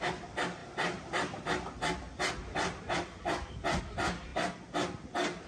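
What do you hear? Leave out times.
Narrow-gauge steam locomotive hissing.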